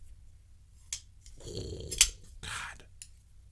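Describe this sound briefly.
Vero Engineering Synapse XL folding knife, a bolster lock running on bearings, being swung open and shut: about five sharp metallic clicks as the blade locks open and snaps closed.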